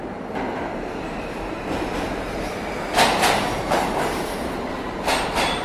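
R46 subway train coming in alongside the platform: a rumble that grows as it approaches. From about three seconds in come loud, sharp clacks in close pairs as its wheels run over the rail joints.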